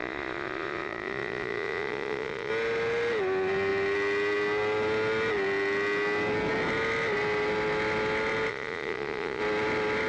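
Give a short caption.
BMW S1000RR inline-four engine at full throttle, heard from the rider's seat with wind rush.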